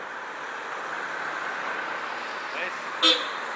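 Cars driving past with steady traffic noise that builds slightly, and one short car-horn beep about three seconds in.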